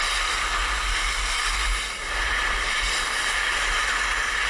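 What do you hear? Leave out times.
Skis sliding and scraping over groomed snow on a downhill run, a rushing hiss that swells and fades with the turns, with wind rumbling on the microphone. A few sharp knocks come through along the way.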